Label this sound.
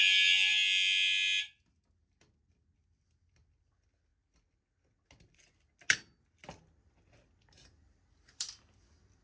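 fire alarm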